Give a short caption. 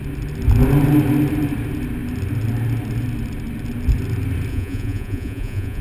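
2003 SVT Mustang Cobra's supercharged V8 driving with the top down.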